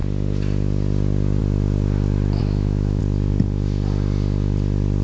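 Steady low electrical hum, with one soft knock about three and a half seconds in.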